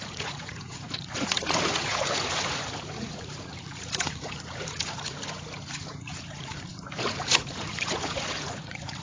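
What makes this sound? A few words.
water lapping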